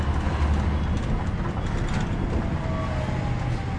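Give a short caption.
Caterpillar C13 diesel engine of a NABI 40-SFW transit bus heard from the back seat, running with a steady low drone that eases off slightly.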